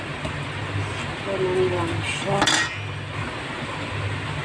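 Metal tongs scraping through a flour coating against a stainless steel bowl, with one sharp metal-on-metal clink a little past halfway. A steady low hum runs underneath.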